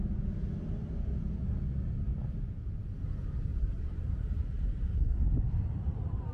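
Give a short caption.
Road traffic.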